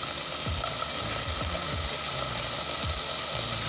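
Broccoli stir-fry sizzling steadily in hot oil in a nonstick pan as lemon juice is squeezed into it.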